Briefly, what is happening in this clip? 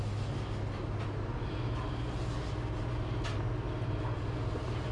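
Steady mechanical drone of food-truck equipment running at constant speed, low and even with a couple of fixed hum tones above it. Scattered light clicks and knocks of kitchen prep work sound over it.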